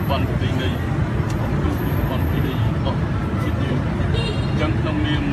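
A voice speaking over a loud, steady low rumbling noise.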